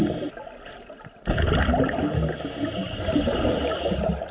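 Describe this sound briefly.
Scuba breathing heard underwater through a regulator.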